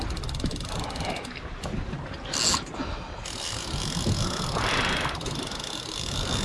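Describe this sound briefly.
A fishing reel ratcheting and clicking as a hooked shark pulls on the line.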